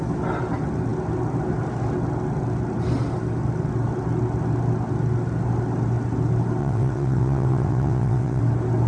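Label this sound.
hair clippers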